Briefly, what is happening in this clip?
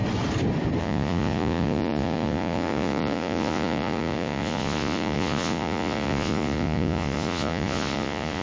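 Freight train of empty container flat wagons passing close by: a steady rumble of wheels on rail, with quick irregular clicks as the wheels cross rail joints, and a thin steady high ring running through it.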